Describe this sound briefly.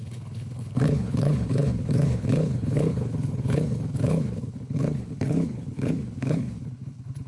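Scooter engine rebuilt as a 250cc L-twin, running and revved again and again in short blips, its pitch rising and falling with each one.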